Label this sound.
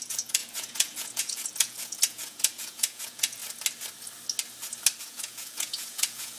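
mandoline slicer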